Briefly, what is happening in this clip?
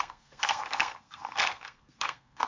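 Plastic single-serve coffee pods handled and set down on a tabletop.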